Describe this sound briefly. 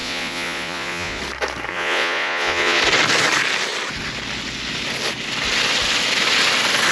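Pea gravel crunching and spraying under the 10-inch pneumatic tyres of a Varla Eagle One all-wheel-drive electric scooter as it rides through loose gravel. The crackle swells and eases several times.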